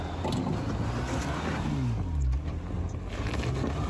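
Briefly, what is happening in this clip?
Jeep engine climbing a loose dirt-and-rock slope. After a steady start it revs up and down repeatedly as the driver works the throttle, with rocks knocking and scraping under the tires. The bald tires are struggling for traction on the loose ground.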